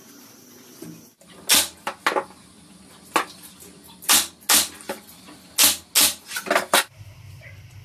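Pneumatic brad nailer firing a quick run of about a dozen sharp shots, fastening wooden rails of a plywood jig.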